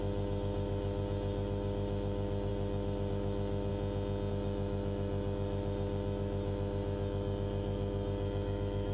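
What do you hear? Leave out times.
Alisport Silent-in motorglider's engine and propeller running steadily under power, a constant drone heard from inside the cockpit.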